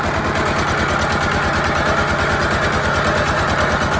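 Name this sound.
walking tractor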